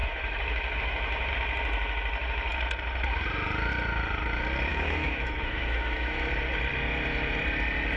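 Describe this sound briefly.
Honda CRF250 dirt bike's single-cylinder four-stroke engine running under way, with a heavy low rumble.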